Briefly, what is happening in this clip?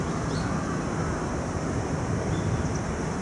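A steady low hum over background noise.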